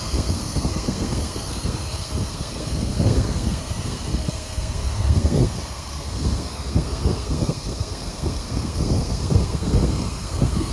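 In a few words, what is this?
truck engine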